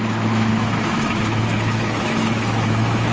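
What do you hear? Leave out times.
Kubota rice combine harvester running under load as it cuts rice: a steady engine hum with the clatter and rush of the cutting and threshing gear.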